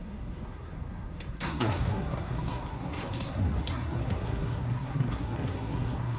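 A low rumble with scattered clicks and rattles, starting suddenly about one and a half seconds in after a quieter hiss; a faint steady tone comes in near the end.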